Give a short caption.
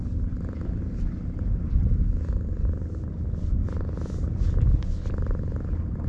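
Tabby cat purring steadily while being stroked on the head and chin, the sign of a relaxed, content cat.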